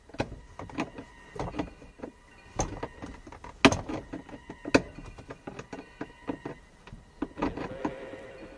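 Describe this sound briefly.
Hand tools working on a bolt under a car's dismantled center console: a ratchet wrench and tool clatter making irregular clicks and knocks on metal and plastic trim.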